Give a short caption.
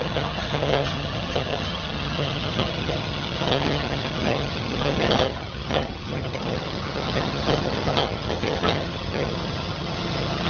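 A 2002 Caterpillar 430D backhoe loader's diesel engine running steadily while its front loader bucket dumps debris into a steel roll-off dumpster.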